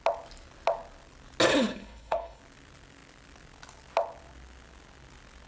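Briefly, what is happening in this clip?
Lichess piece-move sounds: short wooden clicks, one for each move played by either side in a fast bullet game.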